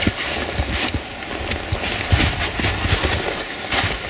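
Irregular footsteps of hikers' boots on the rocky, partly snow-covered floor of a narrow trench: faint knocks and scuffs, a few each second.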